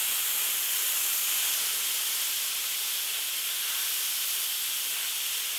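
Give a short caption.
Hitbox HBC45 plasma cutter's arc cutting through thick steel plate.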